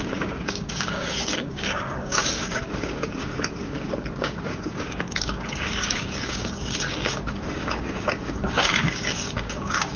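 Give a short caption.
Close-miked crunching and chewing of crispy fried chicken, with sharp crackles each time the crust is bitten.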